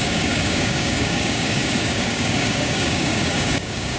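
Fast whitewater stream rushing through a stone channel and over the lip of a large waterfall: a loud, steady roar of water. Near the end it becomes a little quieter.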